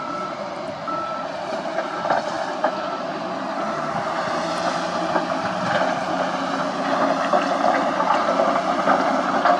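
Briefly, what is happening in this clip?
Dump truck's reversing alarm giving evenly spaced beeps over its diesel engine, which runs harder as the tipper body is raised to dump a load of dirt.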